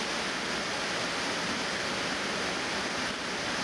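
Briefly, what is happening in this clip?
Waterfall plunging into a rock pool: a loud, steady rush of falling water.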